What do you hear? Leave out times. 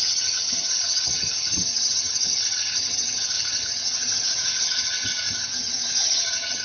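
Lego Technic bucket wheel excavator running: its small electric motors whir steadily while the plastic gears and crawler tracks click and rattle.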